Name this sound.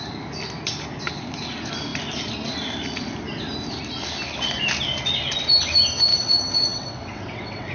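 birds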